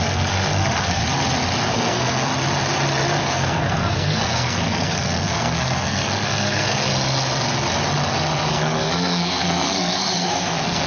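Several demolition-derby compact cars' engines running and revving together as the cars push and ram one another, a loud, steady din of engines.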